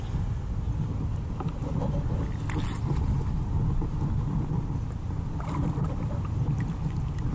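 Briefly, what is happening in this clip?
Lake water sloshing as a long-handled sand scoop is worked through the water and into the bottom, with a few faint knocks over a steady low rumble.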